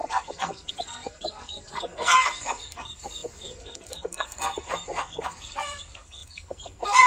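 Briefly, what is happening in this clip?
Chickens clucking in quick, continuous runs of short clucks, with about six louder, longer calls spread across the stretch.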